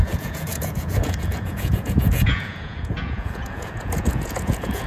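Serrated knife sawing through a cardboard box in quick back-and-forth strokes, cutting the box open. The strokes pause briefly about halfway through, over a steady low rumble.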